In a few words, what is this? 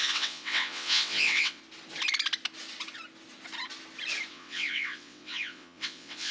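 budgie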